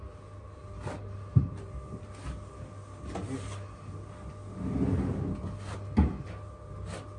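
Plastering trowel scraping excess plaster off the wall and wiping it off onto a plasterer's board, with scattered light taps and scrapes and two sharper knocks.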